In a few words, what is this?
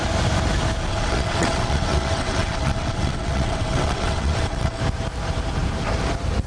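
train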